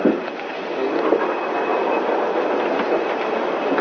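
Schindler traction elevator at its lowest stop: a short thump just after the start, then a steady rumbling hum with scattered light clicks and footsteps as the doors open and passengers step out of the car.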